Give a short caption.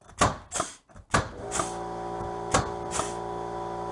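Pneumatic framing nailer firing nails into wood, several sharp bangs in two groups with knocks of the boards.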